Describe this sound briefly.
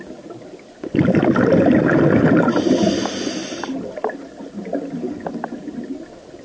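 Scuba diver breathing through a regulator underwater.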